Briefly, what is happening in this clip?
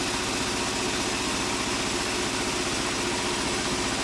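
Engine-driven sawmill machinery running steadily, with a dense hiss over the motor.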